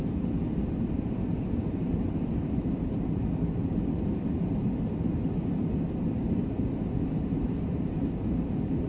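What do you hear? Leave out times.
Airbus A320 cabin noise from a window seat beside the engine on approach: a steady low rumble of jet engine and airflow.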